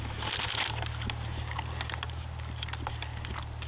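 Paper crinkling in a short burst about half a second in, then scattered light clicks and taps as a folding saw is handled and folded closed.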